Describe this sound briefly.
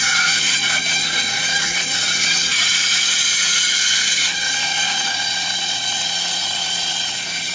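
CNC router spindle running and milling a styrofoam block: a steady whine with several tones over a rushing noise.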